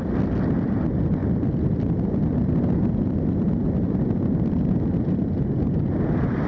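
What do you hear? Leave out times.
Steady, loud wind rush on the microphone mixed with the drone of an ultralight trike's engine and pusher propeller in cruise flight, with the wind gusting a little louder a few times.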